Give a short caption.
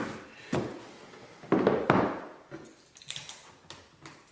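Unpacking noises: a string of sharp knocks and thumps as a plastic tool case and cardboard packaging are handled on a stone countertop, with scraping from a utility knife cutting the packaging.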